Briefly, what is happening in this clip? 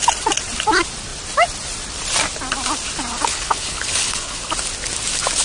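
Bird calls.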